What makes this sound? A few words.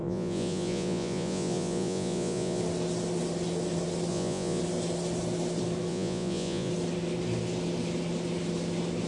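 water tap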